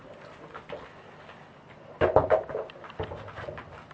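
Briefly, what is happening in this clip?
Pembroke Welsh corgi's claws clicking and pattering on a wooden floor as it noses about.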